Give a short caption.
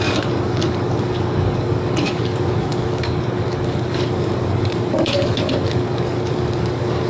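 Buttered ciabatta rolls sizzling softly on a hot charcoal grill's cast iron grate.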